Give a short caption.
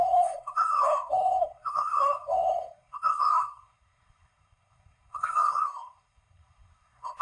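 Caged spotted dove cooing in a long run of short notes. Lower coos are mixed with higher notes that slur downward.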